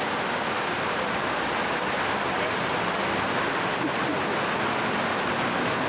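A steady rushing noise, even from low to high pitches, with a small brief tap about three and a half seconds in.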